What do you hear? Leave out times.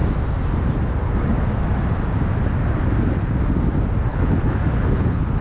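Wind buffeting the microphone of an action camera mounted outside on a moving car's hood: a steady low rumble with road and tyre noise mixed in.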